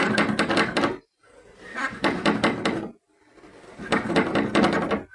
Sound effects > Objects / House appliances
Door knocking
Door knock sound recording from mobile phone